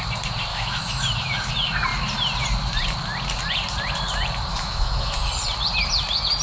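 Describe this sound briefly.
Songbirds singing in the woods: many short, down-slurred high notes repeating.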